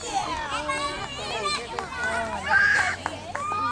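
Young children chattering and calling out over one another, with one louder high-pitched cry about three seconds in.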